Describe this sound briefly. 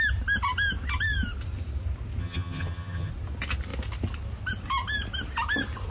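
Squeaky dog toy squeaking as a husky chews it.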